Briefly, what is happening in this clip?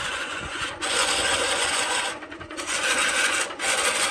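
Wood lathe spinning a coconut palm wood blank while a long hand-held turning tool scrapes and cuts its surface: a steady rasping over the lathe's hum, broken off briefly many times as the tool lifts from the wood.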